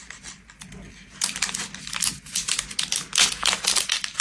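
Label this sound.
plastic packaging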